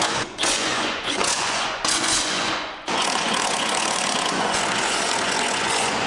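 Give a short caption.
Cordless impact driver working underbody fasteners loose, in short broken bursts.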